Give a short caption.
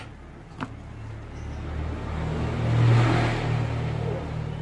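A motor vehicle passing by.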